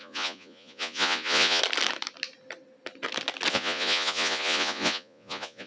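Packaging being handled and unwrapped by hand, in two spells of dense crackly rustling with a short pause around the middle.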